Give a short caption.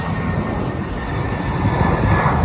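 Jet engines of a twin-engine Airbus A320-family airliner at takeoff power as it climbs away.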